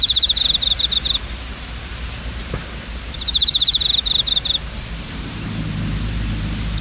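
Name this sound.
cricket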